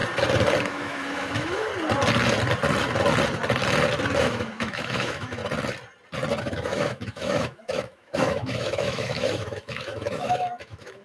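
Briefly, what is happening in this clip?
Electric mixer running with a steady hum, beating gingerbread dough.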